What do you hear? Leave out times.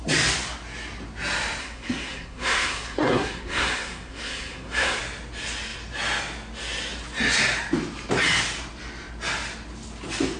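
Heavy, rapid breathing of a man working through burpees over a barbell, with a few loud thumps on the rubber gym mat as he drops down and lands.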